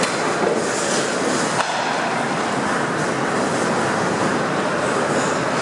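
Ice hockey play heard at rink level: a steady loud rush of skates carving and scraping on the ice over the rink's ambient noise, with a few light clacks near the start and about one and a half seconds in.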